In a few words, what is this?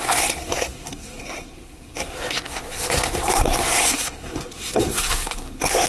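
cardboard packaging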